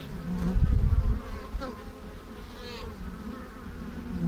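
Honeybees buzzing at a hive entrance, with single bees flying past in buzzes that rise and fall in pitch. A brief low rumble about half a second in.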